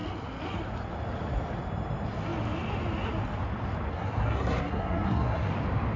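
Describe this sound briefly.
Electric motor and gear drivetrain of a Traxxas TRX-4 RC crawler whirring in short spurts as it crawls over loose rocks and dirt, with a couple of sharp clicks.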